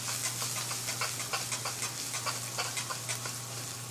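Ginger-garlic paste and sliced green chilies sizzling in hot oil in a steel karahi as they caramelize, stirred with a metal spoon that scrapes and clinks against the pan, over a steady low hum. Near the end come a few sharper clinks of the spoon on the pan.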